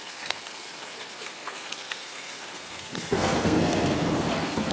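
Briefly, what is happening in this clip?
Thunderstorm: steady heavy rain with rolls of thunder.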